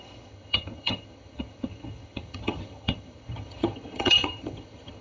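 Light metallic clicks and knocks as a round metal end piece of a hydraulic cylinder is handled and slid onto its chrome piston rod. One sharper metal-on-metal knock with a brief ring comes about four seconds in.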